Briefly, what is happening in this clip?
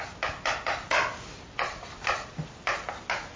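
Chalk writing on a chalkboard: runs of quick, sharp chalk taps and scrapes as letters are written, broken by brief pauses between strokes.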